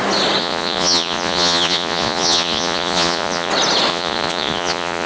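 Birds chirping, many short falling calls one after another, over a steady background hiss.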